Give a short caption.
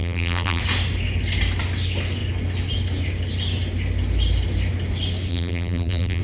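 Sparrows chirping, many short falling chirps repeated over and over, with a steady low hum underneath.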